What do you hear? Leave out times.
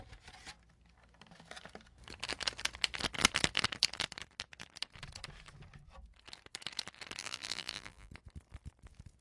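Clear plastic clamshell tray of foil-wrapped chocolate eggs being crinkled and tapped by hand. A long dense run of crinkling comes first.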